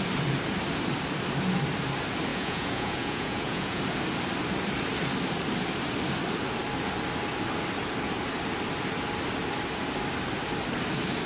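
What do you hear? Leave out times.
Steady rushing noise of a large two-head CO2 laser cutting machine at work on fabric, mainly its air flow and fume extraction, with occasional short low hums.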